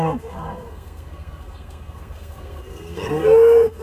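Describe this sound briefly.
Black Angus cattle mooing.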